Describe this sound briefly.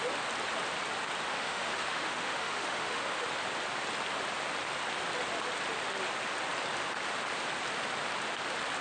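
Steady rain falling on leaves, with occasional single louder drops.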